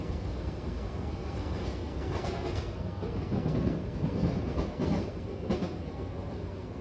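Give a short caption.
Hankyu Railway commuter train heard from inside the car while under way: a steady rumble of wheels on rail.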